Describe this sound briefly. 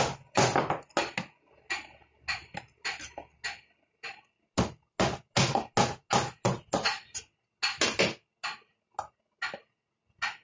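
Knife blade striking a coconut to split the shell and meat apart.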